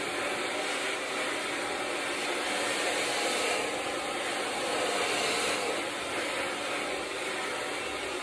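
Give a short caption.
BaBylissPRO handheld hair dryer running steadily: a constant rushing blow over a steady motor hum, swelling a little now and then as it is moved about the head.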